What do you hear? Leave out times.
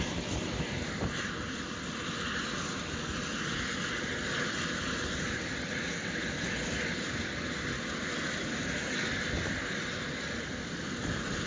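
Eurocopter EC130 helicopter running steadily on the ground, its turboshaft engine and turning main rotor giving an even, unbroken sound.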